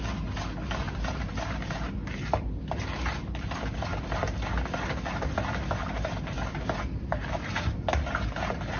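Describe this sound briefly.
Spatula stirring and scraping a thick brown butter glaze around a mixing bowl, in uneven strokes with brief pauses.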